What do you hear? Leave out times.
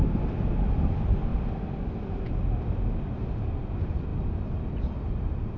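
An electric train passing on nearby tracks.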